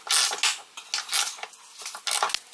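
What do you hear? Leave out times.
Light metallic clinks, taps and clicks from hand tools and small metal parts being handled and set down.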